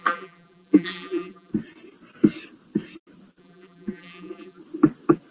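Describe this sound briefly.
Scattered short, light clicks and taps, about ten of them at uneven intervals.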